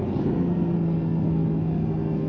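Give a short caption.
Lotus Emira's mid-mounted supercharged 3.5-litre V6 running steadily at moderate revs in sport mode, heard from inside the cabin.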